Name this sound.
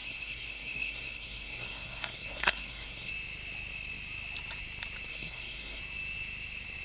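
insects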